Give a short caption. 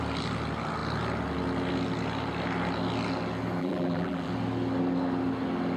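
Single-engine Cessna 172 at full takeoff power, its engine and propeller droning steadily on the takeoff roll and climb-out.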